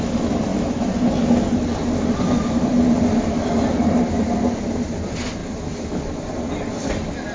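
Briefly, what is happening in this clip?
Passenger train running through a rock tunnel: a loud, steady rumble of wheels and carriages on the rails, close in against the tunnel walls.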